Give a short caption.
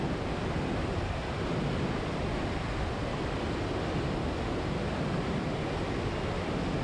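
Steady, loud rushing of a waterfall and rapids on a river swollen with snowmelt, the water pouring and foaming over granite ledges.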